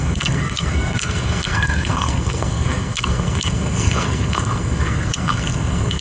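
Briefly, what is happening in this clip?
A man biting into and chewing cooked piglet meat held in his hands.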